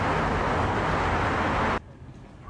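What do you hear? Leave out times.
Road traffic inside a tunnel.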